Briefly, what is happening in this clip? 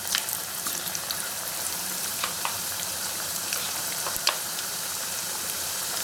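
Coated chicken pieces deep-frying in hot vegetable oil in a kadai.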